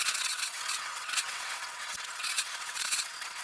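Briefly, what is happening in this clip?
Sound from an Enoshima Electric Railway train's cab played at twenty times normal speed: a dense, high-pitched chatter of rapid clicks and rattles with almost no low sound.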